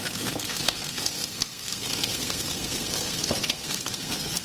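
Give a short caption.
Tempeh, asparagus and freshly grated garlic frying in peanut oil in a wok: a steady sizzle, with a few light clicks.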